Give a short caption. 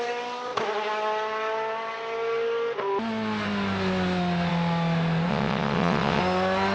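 Ferrari F430 GT race car's V8 engine at full throttle.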